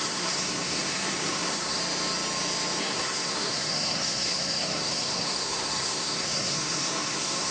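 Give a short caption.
Wood-Mizer LT portable band sawmill running steadily, its engine-driven band blade sawing through a red oak log.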